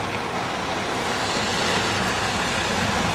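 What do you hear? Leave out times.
Steady hiss and rumble of road traffic.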